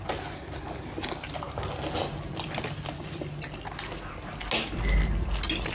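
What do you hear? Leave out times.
Close-up eating sounds: people chewing and slurping spicy noodles, with forks and spoons clicking against steel plates.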